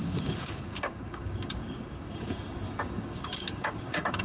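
Irregular metallic clicks and taps of a socket ratchet being fitted and worked on a car's oil drain bolt, with a cluster of sharper clicks near the end, over a steady low rumble.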